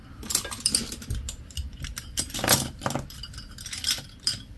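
Metal-handled nail art brushes clicking and clinking against each other and the tabletop as they are pushed and spread out by hand: a run of light, irregular clicks, the loudest a little past halfway.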